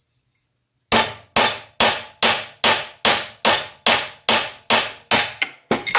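A steel hammer strikes the spine of a carbon-steel knife blade about eleven times in a steady rhythm, roughly two and a half blows a second, each with a short metallic ring. The blade's edge is being driven down onto a brass rod on a steel block as an edge impact and toughness test. The blows start about half a second in, after a short silence.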